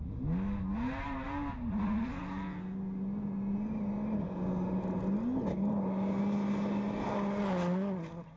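Rally car engine at full throttle on a gravel stage. Its pitch rises and dips early on, then holds high and steady for several seconds with a few sharp cracks, and drops away near the end.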